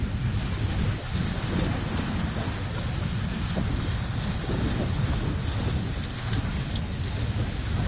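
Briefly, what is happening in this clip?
Wind buffeting the microphone on a beach catamaran sailing at about 30 km/h, over the rush and hiss of water off the hulls. The sound is loud and steady, with low rumbling gusts.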